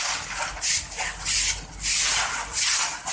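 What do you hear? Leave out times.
Broom sweeping dry leaves across a concrete floor.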